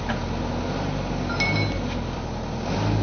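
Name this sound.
hand tools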